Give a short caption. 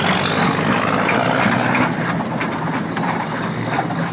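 Steam traction engine running as it is driven, with occasional clanks.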